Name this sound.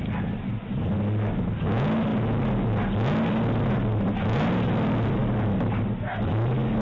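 car exhaust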